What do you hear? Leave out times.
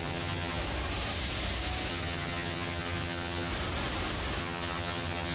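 Staged earthquake and flood special effect: a loud, steady rush of pouring water over a deep rumble.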